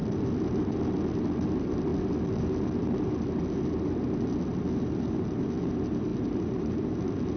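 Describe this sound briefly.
Passenger aircraft's engines and rushing air heard inside the cabin during the climb after takeoff: a steady, even noise, strongest in the low range, that does not change.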